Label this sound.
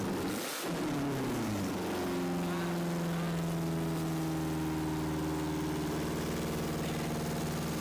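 car engine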